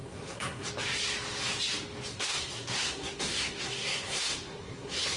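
Soft shuffling scuffs of someone walking about, irregular at roughly one or two a second, over a faint steady hum.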